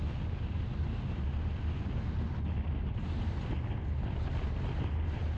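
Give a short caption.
Steady low wind rumble on the microphone mixed with road and running noise from a vehicle driving along at speed.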